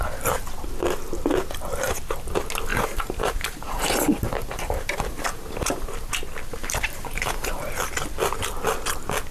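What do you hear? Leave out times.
Mouth sounds of someone eating rice and curry by hand: continuous chewing with many small wet clicks and crunchy bites.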